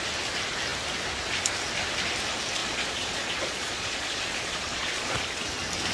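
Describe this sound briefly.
Rain falling steadily on a tiled patio and the lake surface, an even hiss with a few sharper drip ticks.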